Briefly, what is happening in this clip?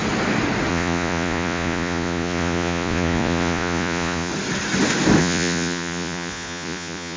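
Sea waves breaking on rocks and washing back.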